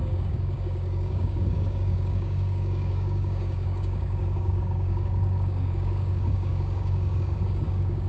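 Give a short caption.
JCB 3DX Xtra backhoe loader's diesel engine running steadily with a low, even drone, as the machine pushes large boulders with its front loader bucket.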